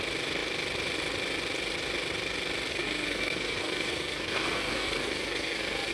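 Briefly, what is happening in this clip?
Motion-picture film camera running through a take: a steady mechanical whir with a high whine.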